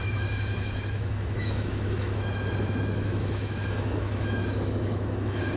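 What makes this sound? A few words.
train wheels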